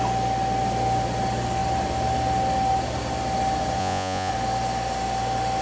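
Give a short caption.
CNC router running: a steady high whine over a constant rushing hum.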